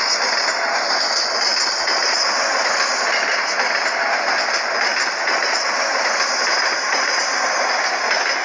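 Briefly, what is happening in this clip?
Recorded sound of a train rolling on rails.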